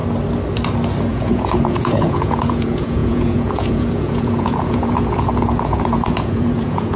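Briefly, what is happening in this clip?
Light, irregular clicks and taps of a wooden stir stick and thin plastic mixing cups being handled while resin colour is mixed, over a steady low hum.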